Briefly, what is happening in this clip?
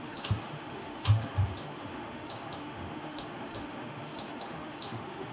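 Computer mouse clicks and keyboard key presses at an irregular pace while 3D models are moved and rotated, over a steady background hiss and hum, with a few dull low thumps.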